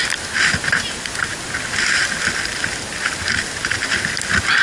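Light scattered clicks and scrapes of metal chopsticks against a wire grill rack, with crinkling aluminium foil, as cooked chicken is pulled apart; the rustling is loudest near the end.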